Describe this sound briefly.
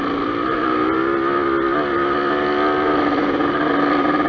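Dirt bike engine running hard on a trail ride.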